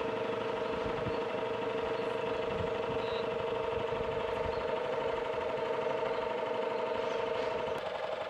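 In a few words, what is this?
engine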